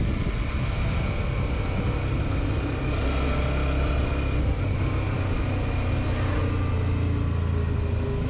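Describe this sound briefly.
Suzuki V-Strom 650 XT's 645 cc V-twin engine running while riding, its pitch rising and falling as the bike speeds up and slows, over a steady rushing noise.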